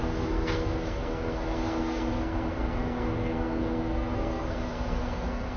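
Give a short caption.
1950 Otis single-speed traction elevator running down, heard from inside the cab: a steady machine hum from the hoist motor over the rumble of travel, with the cab's ventilation fan running.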